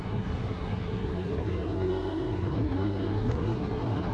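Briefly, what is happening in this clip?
Kawasaki Ninja ZX-10R inline-four engine running on the move, its pitch rising and falling with throttle and gear changes, under heavy wind noise on the microphone.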